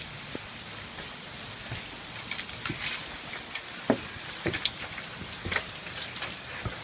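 Light rain: a faint steady hiss with scattered individual drops tapping, more of them from about two seconds in.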